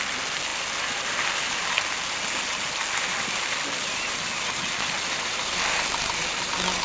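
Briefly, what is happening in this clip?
Small four-wheel-drive vehicle running over a rough, eroded dirt track.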